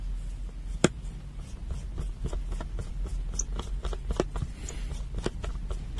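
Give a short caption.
Irregular small clicks and taps of a Chauvin Arnoux CA5215 multimeter's plastic case being handled as its battery cover is refitted.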